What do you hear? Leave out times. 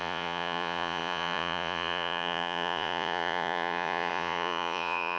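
Radio-controlled Scania model heavy-haulage truck driving.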